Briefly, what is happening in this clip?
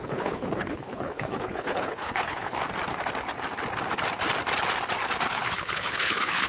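Speedboat running fast over open water: steady engine drone mixed with wind rushing on the microphone and the hiss of water off the hull, swelling louder a few times.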